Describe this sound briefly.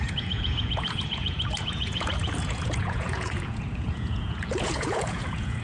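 Kayak paddling: paddle strokes and water splashing around the hull.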